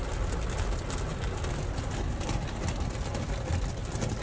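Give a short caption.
Ryko Voyager II rollover car wash, heard from inside the car: water spraying and Foambrite foam brushes scrubbing against the body and glass, a steady rain-like hiss with crackles.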